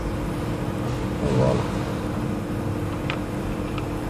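A steady mechanical hum holding several low tones, with a brief spoken word and a couple of light clicks partway through.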